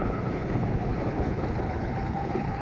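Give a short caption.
Go-kart engines running at racing speed with loud wind rush on the microphone.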